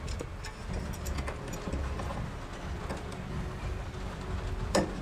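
Light metallic clicks and taps of a steel C-clamp and a hardened marking point being set against a steel lathe back plate, with one sharper click about five seconds in, over a low steady hum.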